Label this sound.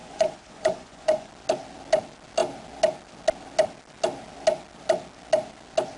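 clock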